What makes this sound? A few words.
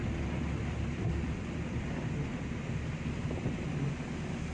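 truck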